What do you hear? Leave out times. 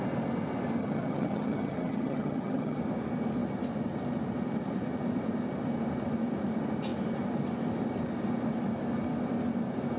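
Steady cabin noise inside an Embraer ERJ-135 jet on final approach: rushing air and the low, even hum of its rear-mounted Rolls-Royce AE 3007 turbofans.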